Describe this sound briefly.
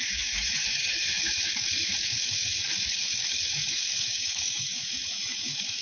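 Cowboy 797 industrial leather sewing machine running steadily at full speed under the treadle pedal, driven by a servo motor set to 2000 RPM: a continuous high-pitched mechanical whir.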